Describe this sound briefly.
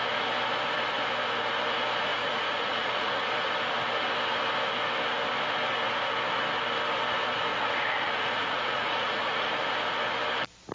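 Steady hiss and hum with no distinct events.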